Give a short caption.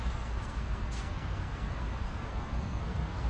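Steady city road traffic: cars running on a wet, slushy road, heard as a continuous low rumble with tyre hiss.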